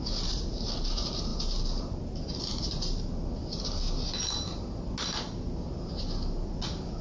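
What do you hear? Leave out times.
Small metal and plastic airsoft shotgun parts being picked up and set down by hand.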